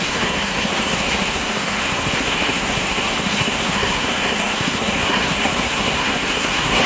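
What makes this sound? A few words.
band sawmill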